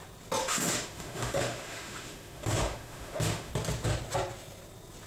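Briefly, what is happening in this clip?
Dishes being washed by hand in a stainless steel sink.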